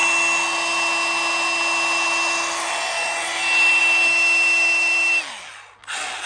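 Milwaukee M18 FUEL 2912-20 brushless 1-inch SDS Plus cordless rotary hammer running free with no bit load, switched to drill mode. It gives a steady motor whine for about five and a half seconds, then winds down as the trigger is released, and runs again briefly near the end.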